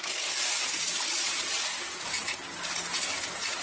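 Whole roasted coffee beans poured from a bag into the empty plastic bean hopper of a Philips automatic coffee machine: a steady rush of many small hard beans rattling against the hopper and each other.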